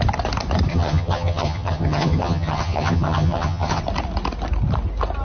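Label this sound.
horse hooves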